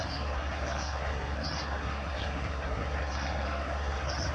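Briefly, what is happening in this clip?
Salmon River flowing past a rocky bank in a steady wash.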